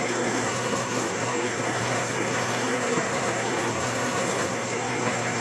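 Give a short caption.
Clausing metal lathe running steadily under power with an even mechanical whir and hum, during thread-cutting passes with the half-nut engaged on the lead screw.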